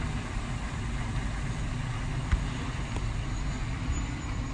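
Semi-trailer truck's diesel engine idling steadily, with a single short click about two seconds in.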